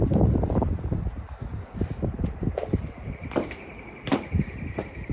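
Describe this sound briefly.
Footsteps on a concrete path with wind buffeting a handheld phone microphone.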